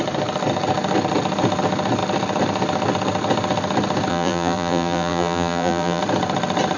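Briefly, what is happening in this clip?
Sewing machine running at speed, stitching a seam, with a rapid, even stitching clatter.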